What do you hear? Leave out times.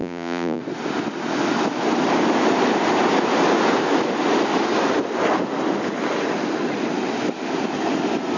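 Baltic Sea surf breaking and foaming in the shallows.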